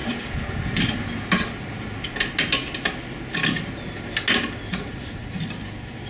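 Scattered light metallic clicks and taps of hand tools and metal brake-line fittings being worked at a car's brake master cylinder, with sharper knocks about one and a half and four and a half seconds in.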